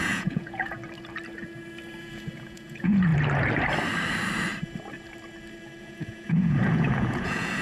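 Scuba diver breathing through a regulator: a rush of exhaled bubbles and the regulator's hiss about every three and a half seconds, three breaths in all. Under it runs the steady whine of the underwater scooter's motor.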